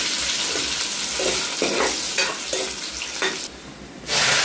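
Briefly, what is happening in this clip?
Food frying in hot oil in a steel kadai on a gas stove.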